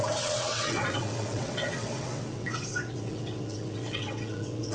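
Water running into an emptied jar of pasta sauce for about a second, to rinse out the sauce left inside, then faint drips and light taps.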